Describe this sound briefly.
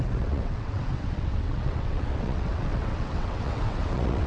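Wind buffeting the microphone over the steady rush of heavy surf breaking on rocks.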